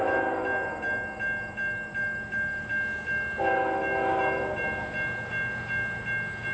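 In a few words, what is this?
train horn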